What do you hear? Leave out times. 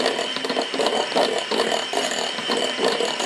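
Electric hand mixer beating cake batter in a glass bowl: a steady motor whine with the beaters rattling.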